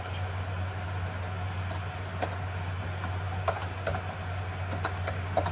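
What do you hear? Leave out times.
Computer keyboard being typed on: faint key clicks at an uneven pace over a steady low hum.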